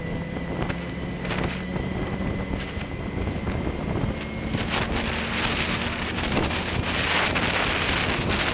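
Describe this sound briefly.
BMW K1200S's inline-four engine running steadily at low road speed, heard from a camera mounted on the motorcycle.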